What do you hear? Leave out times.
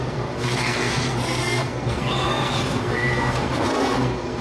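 Vending machine prototype's robotic picking mechanism running: its motors whine, stepping up and down in pitch as the gripper moves.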